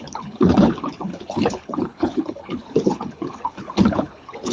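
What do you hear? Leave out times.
Rough weather on a small boat anchored in a swell at sea: wind and rain buffeting in uneven surges, with water slapping and gurgling against the hull.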